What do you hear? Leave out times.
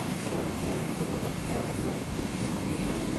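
Motorcycle running steadily at road speed: a dense engine and road rumble.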